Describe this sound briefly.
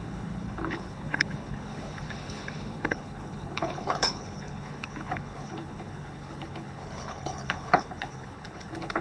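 A kitten playing on a woven rug: scattered soft taps, scratches and clicks of paws, claws and a small toy ball, over a steady low hum in the background.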